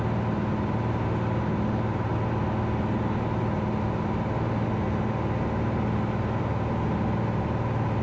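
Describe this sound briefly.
International Harvester 1486 tractor's six-cylinder turbo diesel running steadily as the tractor drives across the field, heard from inside the cab.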